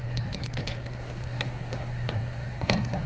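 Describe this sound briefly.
Plastic parts of a BlackBerry Curve 8520 phone handled and pressed together by hand: irregular small clicks, taps and snaps of the keyboard, frame and housing pieces on a tabletop, a few of them louder, over a steady low hum.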